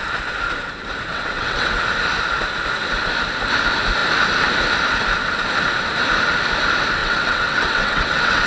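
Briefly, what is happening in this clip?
Steady rushing of wind and water past a windsurfer sailing on choppy water.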